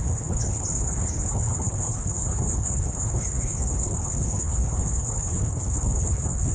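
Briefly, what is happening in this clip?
Crickets trilling in a steady, unbroken, high-pitched chorus.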